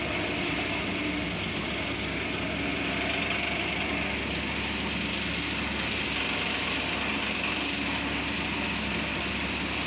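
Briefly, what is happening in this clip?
Paddy thresher running steadily, a loud continuous mechanical noise.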